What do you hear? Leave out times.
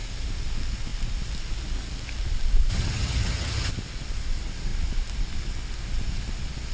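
Raw chicken strips sizzling on a fire-heated rock as they are laid on it, a steady hiss.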